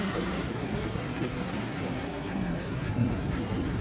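Wind buffeting a handheld camera's microphone outdoors: a steady rushing noise, with a stronger low gust about three seconds in.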